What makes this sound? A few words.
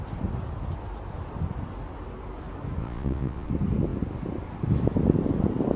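wind noise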